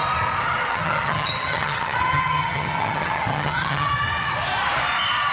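Volleyball rally in a large echoing gym: the ball thumping off players' arms, with players calling out and a crowd chattering in the background.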